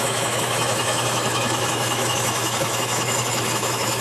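DL3000 XL glass bandsaw cutting through a piece of scrap glass, its water-cooled diamond blade grinding with a steady, gritty hiss over the motor's hum.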